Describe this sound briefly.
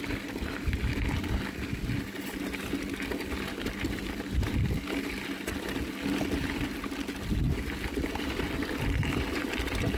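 Bicycle tyres rolling over a gravel trail: a steady crackling crunch full of fine ticks, with occasional low thumps as the bike goes over bumps.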